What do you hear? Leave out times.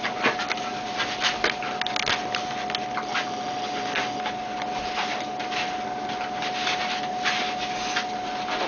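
Dog playing with a plush toy on carpet, rolling, mouthing and chewing it: irregular soft rustles and clicks.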